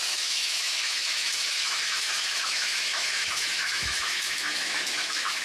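Hot oil sizzling with many small crackling pops in a wok as fresh curry leaves fry with whole star anise, bay leaf, cinnamon and lemongrass: the spice-tempering stage of the dish.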